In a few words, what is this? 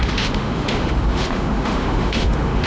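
footsteps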